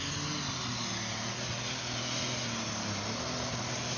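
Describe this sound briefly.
A super stock pulling tractor's turbocharged diesel engine runs flat out under load down the track. A high turbo whistle holds steady over the engine's drone.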